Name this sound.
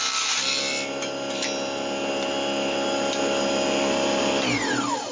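table saw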